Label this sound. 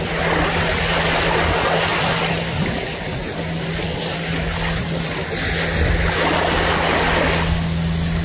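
ocean waves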